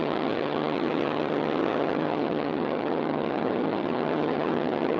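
A fishing trawler's engine room, the ship's main engine running with a steady, even mechanical din.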